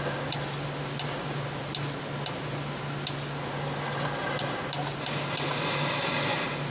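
About a dozen sharp, irregular clicks from tapping and scrolling on a Snap-on Verus diagnostic scan tool, some coming in quick pairs, over a faint steady low hum.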